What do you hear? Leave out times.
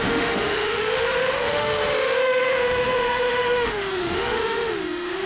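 Brushless motors and 5-inch props of a 250-size racing quadcopter (Cobra 2204 2300Kv motors on 4S) whining, as heard from its onboard camera. The pitch wavers up and down with throttle.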